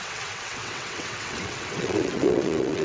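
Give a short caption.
Steady rush of water from a fountain's jets spraying and splashing into the basin, with rain falling.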